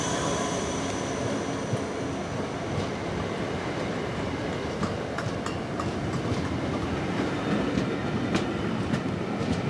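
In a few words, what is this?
freight locomotive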